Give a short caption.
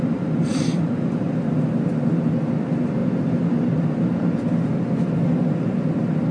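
Steady drone inside an airliner cabin in flight: jet engine and airflow noise, even and low-pitched.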